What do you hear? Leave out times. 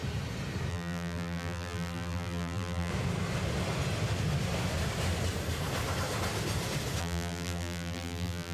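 Double-stack intermodal well cars rolling past, a steady deep noise of steel wheels running on the rails with clickety-clack.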